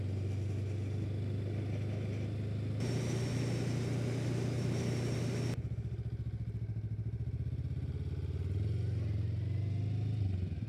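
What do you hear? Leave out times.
Honda Rebel 500 motorcycle's parallel-twin engine running.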